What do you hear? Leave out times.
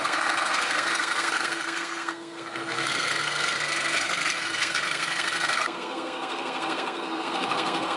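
Wood lathe spinning a poplar blank while a gouge cuts the opening.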